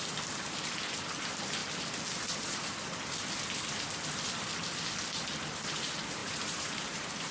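Steady rain falling, a soft even hiss with a few faint drop ticks.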